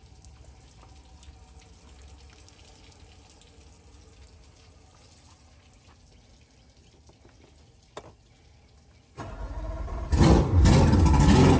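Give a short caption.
Yamaha VMAX HPDI two-stroke V6 outboard, left sitting unused for a while.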